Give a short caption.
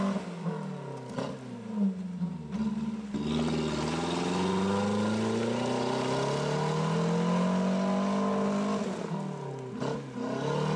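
Suzuki Grand Vitara 4x4 engine revving hard and unevenly while it claws up a rutted mud slope.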